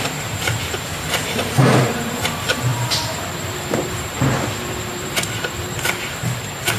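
Kitchen knife slicing shallots on a wooden cutting board: irregular light taps of the blade on the wood, with one louder knock about one and a half seconds in.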